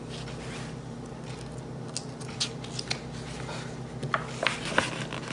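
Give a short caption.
Pages of a paperback picture book being turned and pressed flat by hand: a scattered series of short paper rustles and clicks over a faint steady hum.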